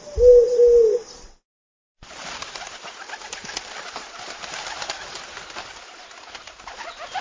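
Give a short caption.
Pigeon cooing.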